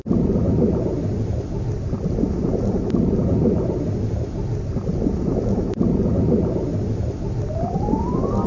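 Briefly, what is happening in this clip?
Underwater sound through an action camera's waterproof housing: a muffled, low rumble and gurgle of water and scuba divers' exhaled regulator bubbles, rising and falling unevenly.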